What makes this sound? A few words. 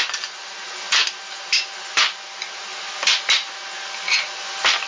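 wood pieces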